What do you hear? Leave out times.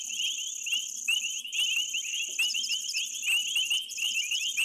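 Night chorus of frogs and insects: dense, rapid high-pitched chirping over a steady high-pitched drone, unbroken throughout.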